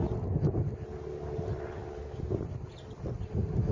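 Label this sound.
wind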